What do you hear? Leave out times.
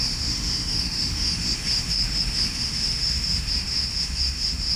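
Crickets chirping in a continuous high trill, pulsing fast and evenly, over a low rumble.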